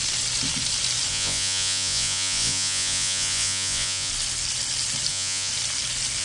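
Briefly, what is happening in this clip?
Steak and garlic cloves sizzling in oil in a frying pan.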